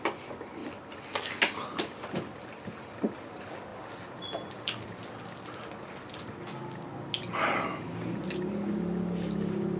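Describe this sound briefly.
A person chewing and biting into pizza, with scattered wet mouth clicks and smacks.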